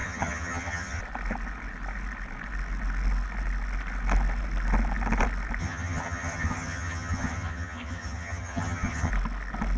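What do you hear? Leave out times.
Mountain bike rolling down a dirt trail: tyre noise on loose dirt with the bike rattling and a low rumble of wind on the microphone.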